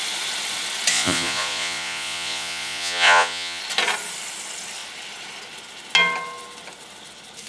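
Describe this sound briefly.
Diced potatoes and ham sizzling in a cast iron skillet while a spatula stirs and scrapes through them.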